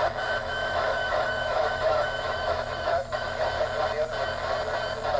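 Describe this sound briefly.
Receiver audio from a Yaesu FT-891 on a 10-metre FM repeater channel: static hiss with several steady interfering tones, and scattered crackles. The tone is really loud; the operator suspects another distant repeater, or someone jamming, is coming through on the channel.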